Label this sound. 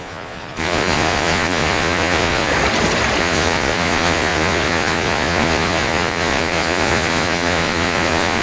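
water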